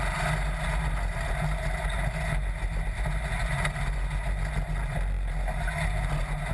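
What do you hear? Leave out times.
Sand rail dune buggy's engine running steadily under way at speed, with wind rushing over the open cage and the microphone.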